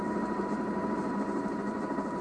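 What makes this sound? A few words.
aircraft engine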